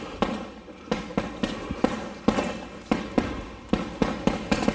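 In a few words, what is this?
thuds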